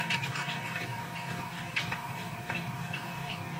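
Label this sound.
chick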